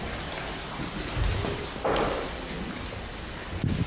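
Paper and Bible pages rustling at a lectern microphone over steady room noise. A sudden rustle comes about halfway through and dies away within half a second, and a short low bump of handling noise comes just before the end.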